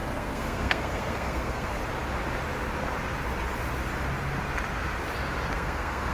Planufer, Berlin, Deutschland - Soundwalk Planufer
Soundwalk: Along Planufer until Grimmstrasse
Friday afternoon, sunny (0° - 3° degree)
Entlang der Planufer bis Grimmstrasse
Freitag Nachmittag, sonnig (0° - 3° Grad)
Recorder / Aufnahmegerät: Zoom H2n
Mikrophones: Soundman OKM II Klassik solo
Berlin, Germany, 9 February 2018, 15:00